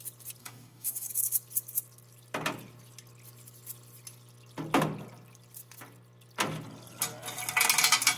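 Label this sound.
scrub brush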